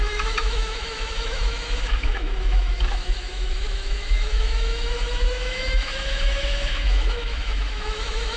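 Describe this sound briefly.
Electric indoor go-kart's motor whining under way.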